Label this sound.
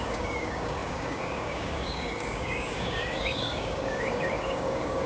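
songbird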